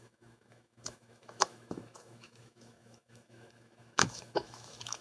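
Slime being squeezed and poked by hand: a few faint, scattered wet clicks and pops, with a pause in the middle.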